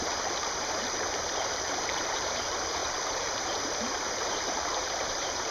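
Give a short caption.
Shallow river current running over rocks, a steady rushing and trickling of water.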